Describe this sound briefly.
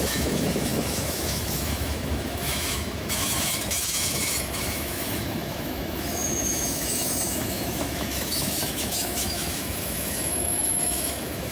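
Freight train's tank cars and covered hopper cars rolling past on a curve: a steady rumble and clatter of steel wheels on rail, with a few brief, thin, high-pitched wheel squeals from the curve.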